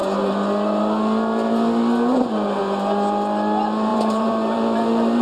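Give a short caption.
Renault Clio RS rally car's 2.0-litre four-cylinder engine heard from inside the cabin, pulling under hard acceleration with its pitch climbing steadily.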